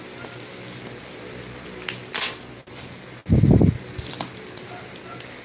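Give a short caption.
Hands handling a bubble-wrapped package on a wooden table.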